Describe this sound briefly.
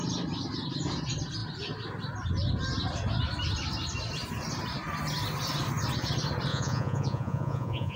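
Birds chirping continually: many short, high-pitched chirps overlapping one another.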